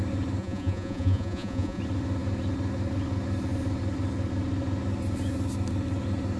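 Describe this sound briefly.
Incubator fan running with a steady, even hum.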